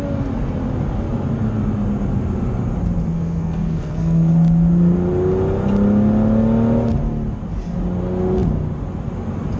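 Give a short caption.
BMW M2's turbocharged straight-six heard from inside the cabin, accelerating hard: the engine note climbs in pitch, drops at an upshift and climbs again.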